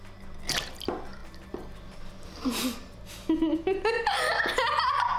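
Water splashing and dripping as small toy animal figures are dipped into and lifted out of a glass mug of ice-cold water, with a few sharp clicks against the glass.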